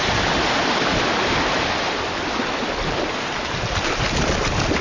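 Shallow surf washing in over flat sand: a steady rushing of small breaking waves, with gusts of wind buffeting the microphone.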